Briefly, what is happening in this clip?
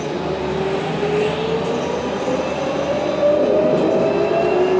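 Alstom Citadis 302 tram running.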